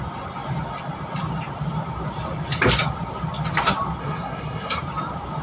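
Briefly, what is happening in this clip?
Steady low hum inside a stationary passenger train carriage.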